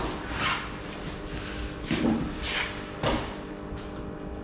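Ford Transit recovery truck's cab door being handled: a few separate clunks and knocks over a faint steady hum.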